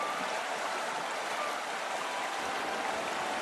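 Steady rushing of a bush stream, running water with no breaks.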